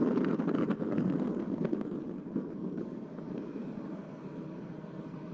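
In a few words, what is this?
car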